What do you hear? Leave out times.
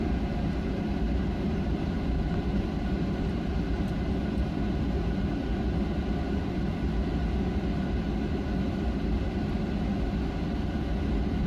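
Steady cabin noise inside a Boeing 737-900 taxiing: a constant low rumble from the CFM56 engines at taxi power, with a few steady whining tones above it.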